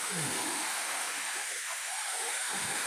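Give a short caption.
Shallow seawater sloshing and trickling as a hand moves through it, over a steady rushing hiss.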